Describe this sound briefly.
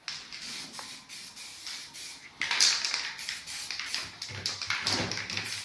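Aerosol spray-paint can hissing in many short bursts.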